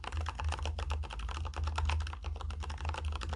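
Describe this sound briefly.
Continuous fast typing on a Keychron K4 Pro mechanical keyboard: a dense stream of key clacks, with a couple of brief pauses.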